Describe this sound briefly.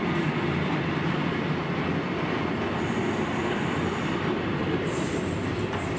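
A long freight train of bogie wagons rolling past at close range behind a GB Railfreight Class 66 diesel locomotive, with steady wheel-on-rail noise and a few brief high wheel squeals.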